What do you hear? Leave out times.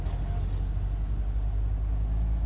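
Car driving on the road.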